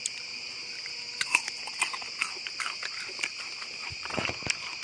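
Steady high chirring of forest insects, with scattered small clicks and crunches of people chewing and a brief low thud near the end.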